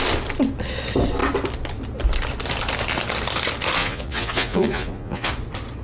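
Plastic toy packaging rustling and crinkling as it is handled and opened, with a few sharp clicks scattered through, then a short laugh near the end.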